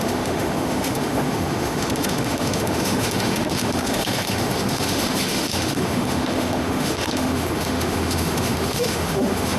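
Light pattering footsteps on packed snow, a scatter of soft irregular steps and clicks over a faint steady background hiss, with a couple of faint short squeaks near the end.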